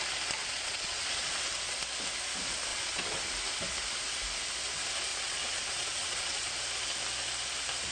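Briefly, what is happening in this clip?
A frying pan with garlic and onion sizzling softly under a few wooden-spoon knocks.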